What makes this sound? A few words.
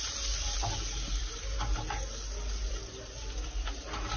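frying pan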